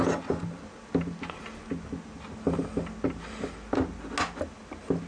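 Scattered clicks and knocks of a 3.5-inch hard drive being pushed and worked into the connector slot of a plastic hard drive dock, with one sharper click about four seconds in.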